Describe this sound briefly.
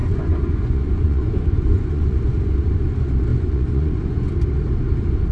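Steady low rumble inside a Boeing 747 cockpit during the landing rollout, as the jet's engines and wheels run along the runway.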